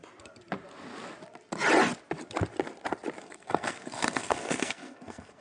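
Clear plastic shrink wrap being torn and crinkled off a trading-card box by hand, in irregular rustling bursts, the loudest about one and a half seconds in.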